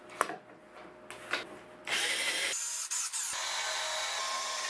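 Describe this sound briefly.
Cordless drill running in several bursts as it bores holes in the wood, with short pauses between them.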